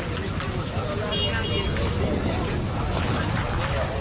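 Indistinct voices of people talking over a steady low rumble.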